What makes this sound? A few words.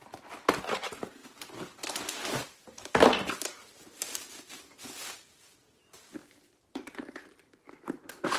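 packaging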